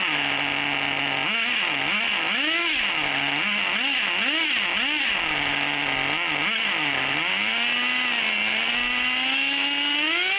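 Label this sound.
nitro RC engine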